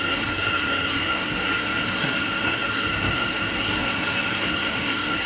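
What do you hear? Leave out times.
LPG forecourt dispenser pump running with a steady, even hum while gas is pumped into a vehicle's LPG tank, which is not yet full.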